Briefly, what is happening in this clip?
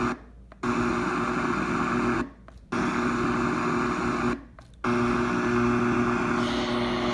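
W-King S20 Bluetooth speaker's FM radio playing steady static hiss with a faint hum.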